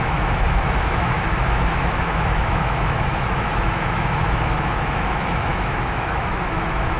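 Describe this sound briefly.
Steady road and engine noise heard from inside a car's cabin while driving through a road tunnel, a constant low rumble with no change in pace.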